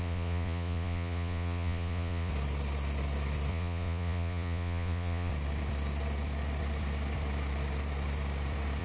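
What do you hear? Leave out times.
Large log band sawmill machinery running with a steady low drone.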